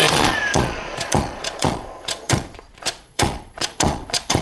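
DeWalt 18V XR cordless second-fix nailer being bumped repeatedly against pine in bump mode, making a string of sharp clicks about two to three a second. There is a louder knock at the start with a short falling whine after it. Bump mode is mostly failing to fire, which the owner puts down to the bump mode having died.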